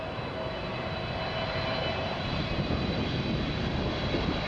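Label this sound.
jet airliner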